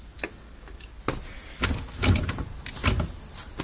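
Several sharp clicks and knocks of a test light and wiring being handled against the plastic fuse panel and dash trim.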